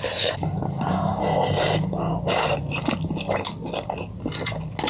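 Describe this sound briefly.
Close-miked chewing of a mouthful of Samyang Buldak spicy stir-fried instant noodles, with scattered small mouth clicks.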